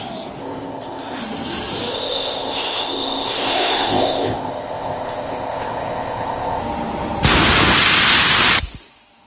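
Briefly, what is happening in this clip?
Low rustling and handling noise.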